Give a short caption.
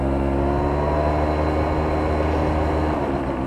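Derestricted Yamaha BW's scooter engine pulling under throttle while riding, its pitch rising slowly.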